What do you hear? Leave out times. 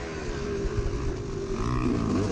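Yamaha motocross bike's engine, heard on board, revving up and down over and over as the rider works the throttle around a dirt track.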